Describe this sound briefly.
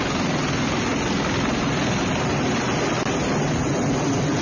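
V-22 Osprey tiltrotor's rotors and turboshaft engines running near the carrier's flight deck: a steady, heavy rotor and engine noise.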